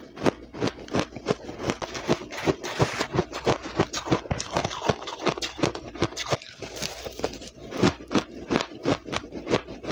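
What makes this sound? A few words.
ice chewing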